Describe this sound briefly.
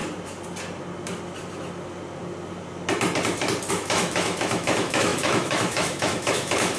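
Two steel spatulas chopping ice cream mixture on a stainless-steel cold plate.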